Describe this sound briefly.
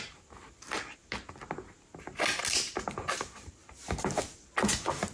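Stiletto heels stepping and stamping on burst tubes of cream on a hard floor: sharp heel taps mixed with squelches and crinkling of the tubes.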